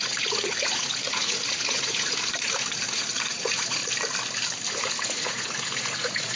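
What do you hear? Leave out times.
Small rock-garden fountain trickling steadily.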